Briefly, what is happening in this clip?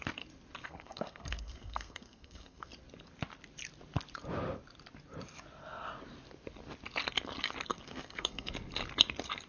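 Close-miked chewing of shrimp fried rice: irregular soft crunches and wet mouth clicks.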